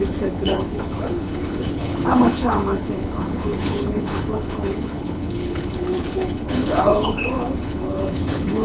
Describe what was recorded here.
A smalll supermarket at the harbour with everything for the daily life. People meet and talk to each other, the beep of the scanner at the cash-desk, an employee counting coins